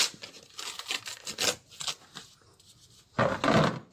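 Paper flour bag crinkling and rustling as it is handled and opened, a run of quick crackles, followed near the end by a louder, fuller rubbing rustle.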